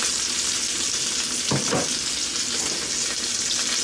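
Salmon fillet sizzling steadily in a hot skillet with melting butter, with one brief knock about two seconds in.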